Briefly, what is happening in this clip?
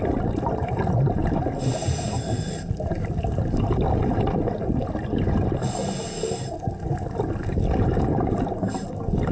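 Scuba diver breathing through a regulator underwater.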